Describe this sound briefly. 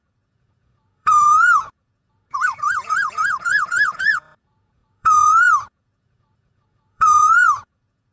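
Asian koel calling.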